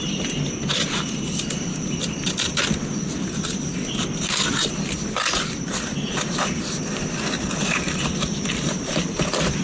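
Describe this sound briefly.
A hand digging and groping in a muddy crab hole among mangrove roots to reach a mud crab.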